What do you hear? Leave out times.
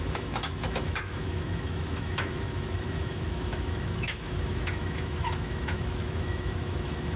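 Steady low hum of a rooftop HVAC unit running.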